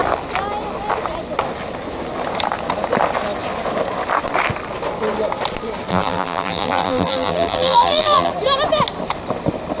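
Young soccer players shouting and calling to each other on the pitch, with a few sharp thuds of the ball being kicked around the middle.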